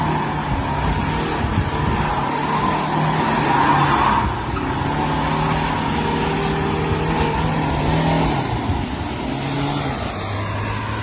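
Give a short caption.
BMW 330i (G20) turbocharged 2.0-litre four-cylinder engine revving hard while the car drifts.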